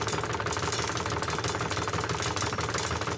Sound effects > Other mechanisms, engines, machines
revox B77 MKII tape recorder rewind
B77, off, old, recorder, revox, rewind, tape, tape-recorder